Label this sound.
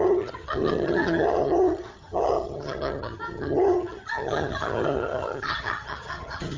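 laughter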